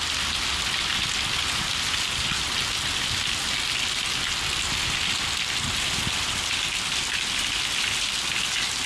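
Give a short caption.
Heavy rain pouring down on a rooftop terrace, a loud steady hiss full of individual drops striking the floor and parapet.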